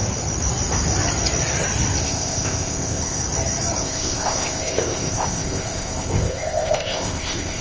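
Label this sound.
insect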